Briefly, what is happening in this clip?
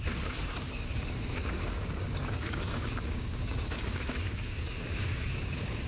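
Wind rushing over the action camera's microphone with a heavy low rumble, together with a mountain bike's knobby tyres running over a dry, rocky dirt trail and the bike's scattered rattles and clicks over bumps on a fast descent.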